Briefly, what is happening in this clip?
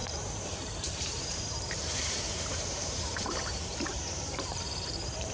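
Light splashing and sloshing of water as a baby macaque paddles around a tub.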